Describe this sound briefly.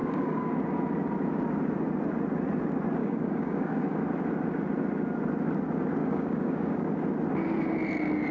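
Jet airliner engines running.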